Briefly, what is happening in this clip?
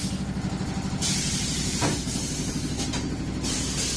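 PET bottle blow-moulding machinery.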